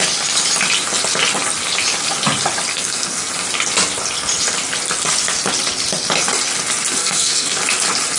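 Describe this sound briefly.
Two butterflied milkfish (dinaing na bangus) frying in hot oil in a frying pan: a steady sizzle full of quick crackles and pops of spattering oil.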